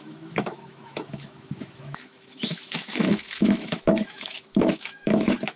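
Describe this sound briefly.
Small metal engine parts, ball bearings and oil seals, being picked up and set down on cardboard.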